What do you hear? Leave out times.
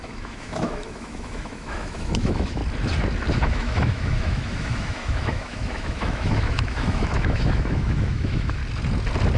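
Mountain bike rolling along a dirt trail.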